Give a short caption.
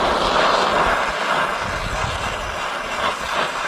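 Gas torch flame burning with a steady rushing hiss, preheating a cast iron skillet's handle joint toward about 900 degrees before welding.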